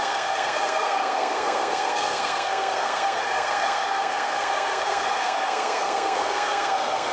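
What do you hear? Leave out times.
Intermodal freight wagons carrying containers and semitrailers rolling past at speed: a steady rush of wheels on rail with a steady ringing tone over it.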